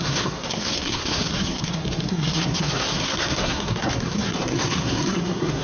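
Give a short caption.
Plastic snack and noodle packets crinkling as they are handled and carried, in irregular bursts of rustling, over a steady low hum.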